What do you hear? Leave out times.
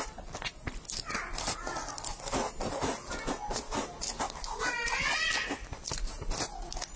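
Biting into and chewing crumbly, crisp round cookies: a dense run of dry crunching and crackling bites.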